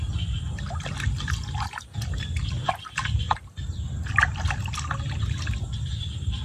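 Water in a plastic basin splashing and dripping in small, irregular plops as hands bathe a baby monkey in it, over a steady low rumble.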